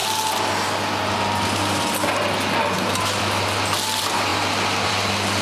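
Powder packaging machine running: a steady mechanical whir over a low hum, with a few faint clicks.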